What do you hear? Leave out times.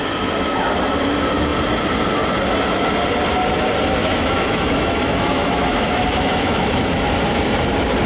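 DART electric multiple unit running through a covered station, its wheels squealing in slowly gliding high tones.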